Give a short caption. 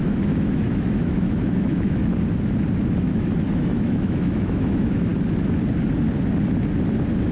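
Heavy, steady wind buffeting on a motorcycle-mounted action camera's microphone at highway speed, with the motorcycle engine's low drone underneath.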